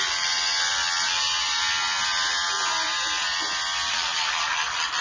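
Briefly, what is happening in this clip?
A child's battery-powered electric toothbrush, switched on suddenly and buzzing steadily while brushing teeth.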